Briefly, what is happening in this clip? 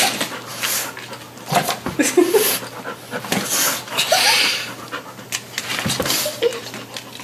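Old Rottweiler sniffing and huffing in short irregular breaths with its nose pressed to the rug, with a few brief whines mixed in: the dog frustrated at a laser pointer dot it cannot catch.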